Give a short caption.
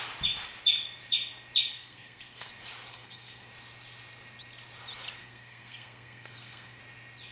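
Newly hatched chachalaca chick peeping.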